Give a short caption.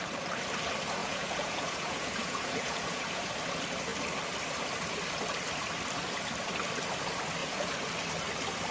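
Gentle forest stream flowing, a steady rush of water with fine trickling and gurgling, unchanging throughout.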